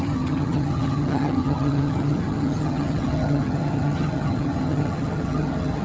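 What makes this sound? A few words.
machine hum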